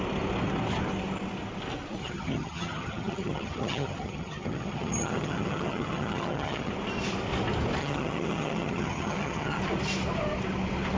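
Automated side-loader garbage truck running its lift arm. The diesel engine and hydraulics hum steadily throughout, broken by scattered clanks and bangs as the arm grips a polybin, raises and tips it, and sets it back down.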